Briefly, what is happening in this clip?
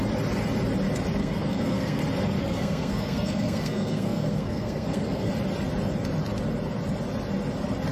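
Steady, loud roar of an electric car's battery fire, flames jetting from beneath a Dacia Spring.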